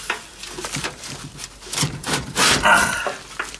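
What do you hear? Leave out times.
Hands working inside a sheet-metal gas furnace cabinet: scattered sharp clicks and knocks with stretches of scraping and rustling as wiring is pushed aside and the blower assembly is worked loose.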